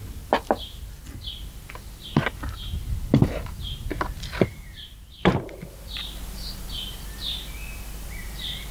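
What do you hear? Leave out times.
Sharp knocks of a knife chopping on a cutting board, in short irregular groups with pauses between, while small birds chirp over and over.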